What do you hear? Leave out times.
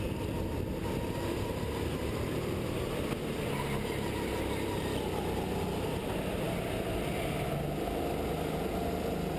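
Go-kart being driven hard around an indoor track: a steady motor whine that rises and falls in pitch with speed through the corners, over a continuous rumble of tyres and chassis.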